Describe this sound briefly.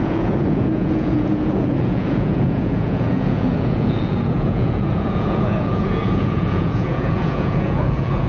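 Busy street ambience: people's voices mixed with road traffic.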